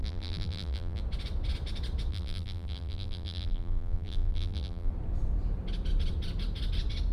Tongxiao Shrine, Tongxiao Township, Miaoli County - Japanese shrine
Japanese shrine, Birds call